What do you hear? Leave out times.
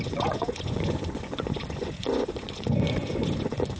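Underwater water noise around a spearfisher: a steady sloshing, bubbling hiss with scattered clicks and knocks from handling the catch and gear.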